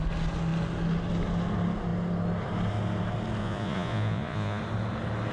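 Motorboat engine running at speed, a steady drone that drops to a lower pitch about halfway through.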